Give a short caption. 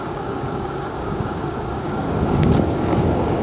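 Wind buffeting the microphone of a camera on a moving bicycle, with road noise from the ride.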